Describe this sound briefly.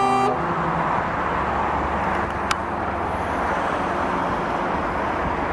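Heavy truck engines running steadily.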